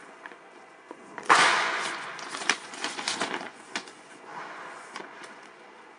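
Glossy paper brochure rustling and crinkling as it is handled and its pages turned, with a sudden loud flap about a second in, then quick crackles for a couple of seconds that fade to faint rustling.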